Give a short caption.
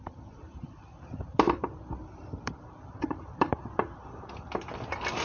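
Scattered light clicks and knocks of kitchen handling.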